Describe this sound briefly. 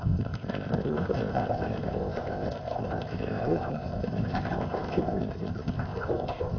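Scuba regulator exhaust bubbles gurgling underwater.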